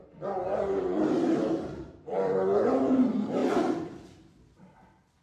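Adult tigers roaring during mating: two loud, long roars, one after the other, the second dropping in pitch before it fades.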